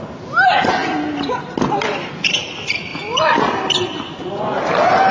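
A tennis serve and short rally on a hard court: a handful of sharp racket-on-ball strikes and ball bounces over about two and a half seconds, starting about half a second in, with short grunts of effort from a player on the shots.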